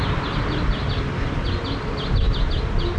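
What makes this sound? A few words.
chirping animal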